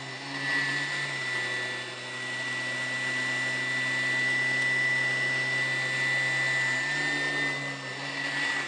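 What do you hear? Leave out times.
Upright bagged vacuum cleaner running over carpet: a steady motor hum with a high whine, its loudness swelling and dipping gently as it is pushed back and forth.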